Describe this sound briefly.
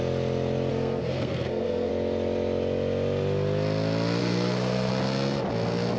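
2006 KTM 990 Super Duke's V-twin engine running hard, its pitch rising and falling with the throttle and breaking sharply several times at gear changes.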